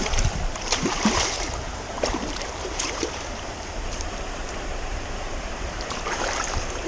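Shallow stream water running over stones, with several splashes of a hooked brown trout thrashing at the surface beside a landing net, most of them in the first three seconds.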